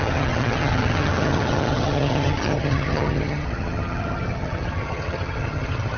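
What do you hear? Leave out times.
Kubota compact tractor engine running steadily as the tractor drives along a woodland trail.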